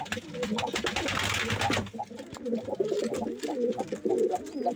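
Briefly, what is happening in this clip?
Domestic pigeons cooing continuously in a small wooden loft.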